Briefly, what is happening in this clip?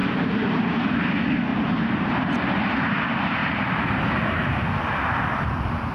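Boeing 737-800's two CFM56-7B turbofan engines running at high power as the jet rolls along the runway.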